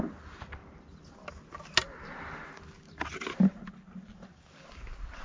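Handling and movement noise in dry grass: scattered soft clicks and rustles, with a low rumble of wind on the microphone near the end.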